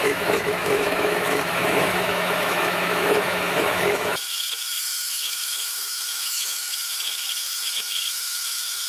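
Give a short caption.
Bosch electric hand mixer running steadily with a constant whine, its beaters whipping egg whites and sugar to peaks in a metal saucepan over a water bath.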